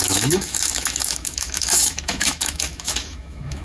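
Plastic trading-card sleeves and top loaders being handled and worked open, giving a quick run of crackles and clicks that stops about three seconds in.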